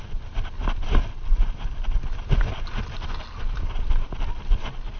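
Trek mountain bike rolling fast over a rough dirt trail: irregular knocks and rattles as it hits bumps, over a steady low rumble.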